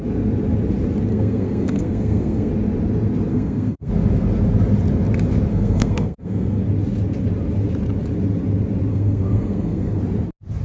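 Steady low hum of a convenience store's refrigerated display cases, with plastic food packets crinkling as a hand takes them from the shelf about five and a half seconds in and near the end. The hum cuts out for an instant four times.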